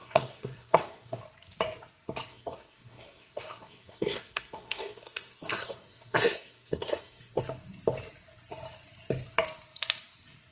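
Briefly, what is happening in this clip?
Chopped red onion frying in oil in a pan, with sizzling and many irregular sharp clicks and taps as a wooden spoon stirs it against the pan.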